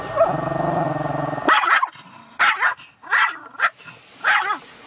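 A Shih Tzu barking inside a car, about five short sharp barks in quick succession. They start right after a steady mechanical hum stops abruptly, under two seconds in.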